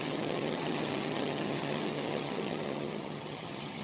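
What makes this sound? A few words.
ocean waves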